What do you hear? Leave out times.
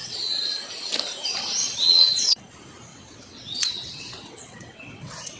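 Birds chirping and calling rapidly, many short quick whistled notes sliding up and down over a steady high-pitched tone.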